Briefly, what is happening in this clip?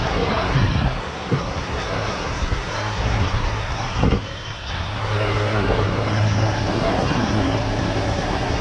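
Ocean surf washing onto the beach, with wind gusting against the microphone.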